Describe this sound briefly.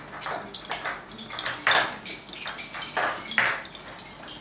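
Wooden lace bobbins clicking and clattering against one another as several lacemakers work bobbin lace on their pillows.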